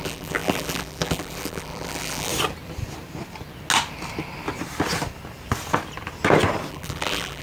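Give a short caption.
Cardboard graphics card packaging being handled.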